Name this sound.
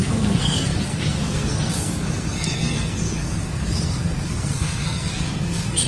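ambient noise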